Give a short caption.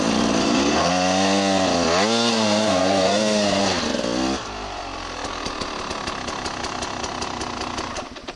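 Dirt bike engine running as the bike is ridden, its pitch rising and falling with the throttle.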